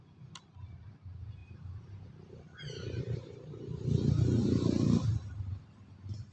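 Close rustling and rumbling as a macaque moves through dry leaf litter right by the microphone, loudest about four to five seconds in, with a short run of high squeaks just before.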